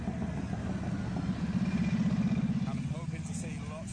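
An engine running steadily close by, a low pulsing rumble that swells a little about halfway through, with faint voices near the end.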